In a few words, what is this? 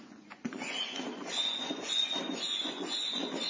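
foot pump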